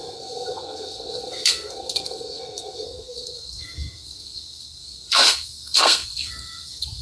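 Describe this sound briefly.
Red-hot steel bolo blade dipped edge-first into a water trough again and again to harden its edge.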